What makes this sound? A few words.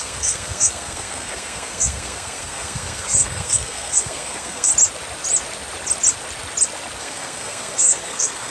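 stream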